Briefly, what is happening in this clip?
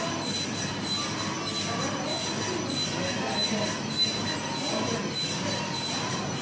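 Milk separator machine running with a steady high-pitched whine over a continuous mechanical rattle.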